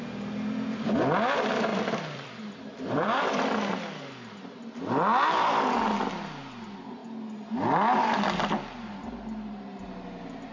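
Lamborghini engine idling and then revved four times, about two seconds apart. Each rev climbs sharply in pitch and then falls back to idle.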